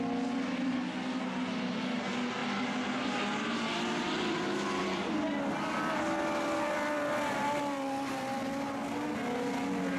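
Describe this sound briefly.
Several dirt-track race cars' engines running hard around a speedway oval, their pitch rising and falling as they accelerate out of the turns and back off into them.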